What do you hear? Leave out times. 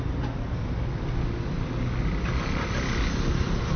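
Car driving along a city road: a steady low rumble of engine and road noise.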